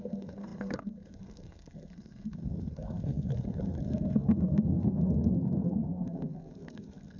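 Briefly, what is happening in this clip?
Scuba diver's exhaled bubbles rushing and gurgling from the regulator underwater.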